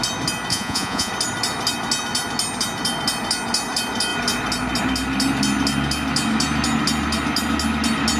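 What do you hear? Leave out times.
Diesel switching locomotive running.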